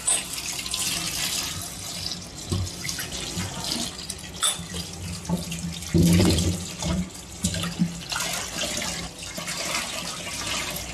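Tap water running onto a bowl of lemons in a sink, splashing steadily as the lemons are washed by hand, with a louder spell of splashing about six seconds in.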